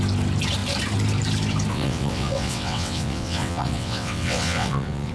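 Rainwater dripping and trickling into a curbside storm drain, many small drips, with a low steady hum underneath.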